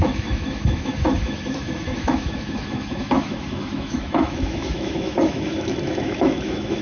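Cast net being hauled in hand over hand through shallow water, with short swishes and splashes about once a second over a low rumble.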